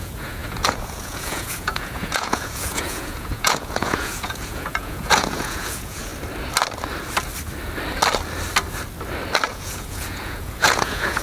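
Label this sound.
spade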